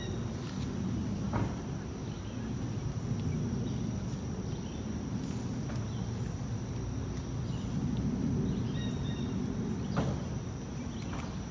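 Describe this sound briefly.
Outdoor ambience at a wooded pond edge: a steady high-pitched buzz, scattered short bird chirps and a low rumble.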